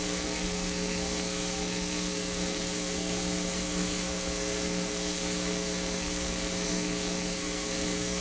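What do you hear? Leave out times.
Steady electrical mains hum with a buzzy edge and a faint hiss, unchanging and with no voices or room sound coming through.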